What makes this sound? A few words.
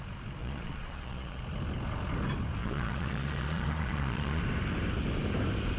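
traffic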